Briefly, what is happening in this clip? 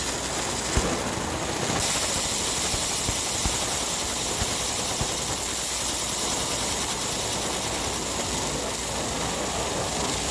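Laser engraving machine marking a powder-coated manifold: a steady machine hiss and hum whose tone shifts a few times as the engraving goes on.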